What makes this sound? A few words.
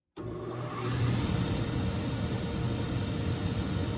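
machine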